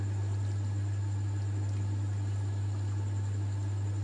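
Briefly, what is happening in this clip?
Steady low hum from a running appliance, with faint scraping as a wooden spatula stirs thickening sauce in a wok.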